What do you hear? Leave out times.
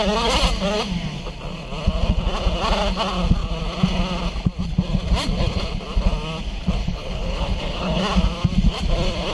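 KTM 200 XC-W two-stroke dirt bike engine running under load, its pitch rising and falling as the throttle is worked over rough trail, with a heavy low rumble of wind on the helmet microphone.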